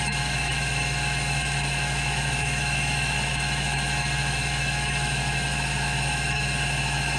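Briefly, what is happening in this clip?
Rodime RO252 10 MB hard disk drive running, its platters spinning at 3600 RPM with a steady hum and several high whining tones. Its band-driven stepper motor chatters continuously as it steps the heads back and forth through a seek test.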